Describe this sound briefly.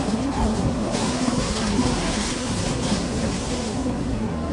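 Duewag/Kiepe B80D light-rail car running, heard from inside the passenger compartment: a steady rumble of wheels on track under steady electric hums.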